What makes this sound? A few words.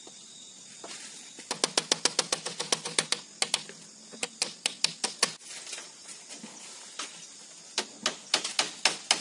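hammer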